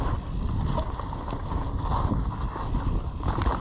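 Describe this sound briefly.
Mountain bike descending a dirt trail: rushing wind on the microphone with the tyres rolling over dirt and the bike rattling.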